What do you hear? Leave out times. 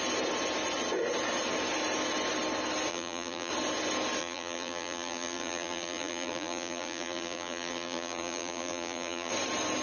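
A steady mechanical hum with a high hiss, unchanging throughout.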